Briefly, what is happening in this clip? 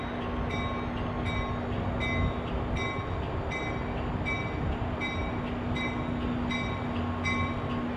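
A diesel-hauled NJ Transit passenger train running past, its engine drone low and steady and its wheels squealing on the rails.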